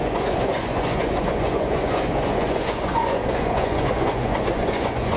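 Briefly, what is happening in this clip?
Empty freight wagons (mineral hopper cars and boxcars) rolling past at very close range: a steady rumble of steel wheels with clickety-clack over the rail joints and a few brief wheel squeals.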